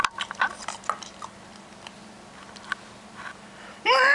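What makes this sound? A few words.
scream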